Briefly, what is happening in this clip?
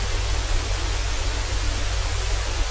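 Loud steady static hiss with a low hum underneath, unchanging throughout: noise on the livecam's audio feed.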